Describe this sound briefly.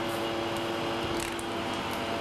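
Steady hum and whir of an electric motor or fan running, with a held low tone and a fainter high one and a few light clicks.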